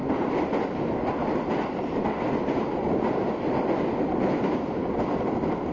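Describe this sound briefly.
JR 701 series electric train heard from inside the passenger car while running: steady wheel-on-rail noise with a rhythmic clatter over the rail joints.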